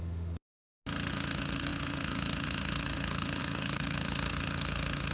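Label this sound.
snowblower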